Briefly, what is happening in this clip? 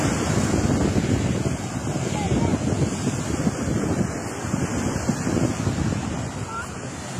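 Small waves breaking and washing up a fine pebble beach in a steady, rolling wash, with wind noise on the microphone.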